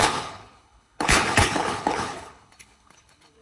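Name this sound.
pistol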